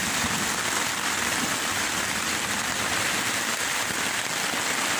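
Rain falling steadily on a tent's rain fly and the surrounding forest, heard from inside the tent as an even, unbroken hiss.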